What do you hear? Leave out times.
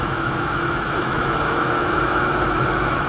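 Motorcycle engine running at a steady cruise with wind rushing over the camera microphone while riding.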